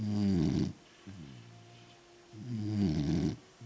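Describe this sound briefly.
Beagle snoring.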